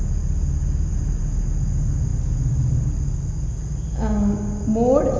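Steady high-pitched insect chirring in the background over a low hum. A short voiced sound comes twice, about three and a half and four and a half seconds in.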